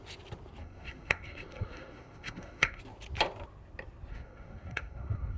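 Fingers pressing foam tabs into the channel of an aluminium pergola leg: scattered light taps and clicks against the metal, a few of them sharper, with a brief low rumble near the end.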